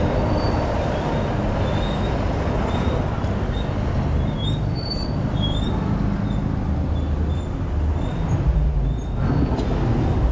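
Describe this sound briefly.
City street traffic: a steady, dense rumble of vehicle engines and road noise.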